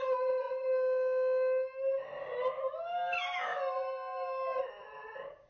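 Two Basenji dogs howling after being left alone at home: one long, steady howl, then overlapping howls that slide up and down in pitch, breaking off near the end.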